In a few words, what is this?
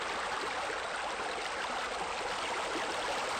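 waterfall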